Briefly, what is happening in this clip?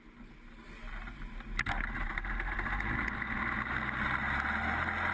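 TM K9B 125cc two-stroke shifter kart engine heard onboard.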